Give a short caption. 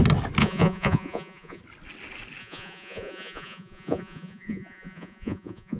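Water splashing and sloshing against a plastic fishing kayak in irregular loud bursts, with knocks on the hull, as a hooked largemouth bass thrashes alongside and is brought to the landing net.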